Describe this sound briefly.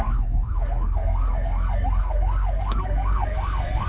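Emergency-vehicle siren, changing pattern.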